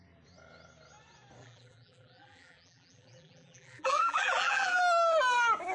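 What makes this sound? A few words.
rooster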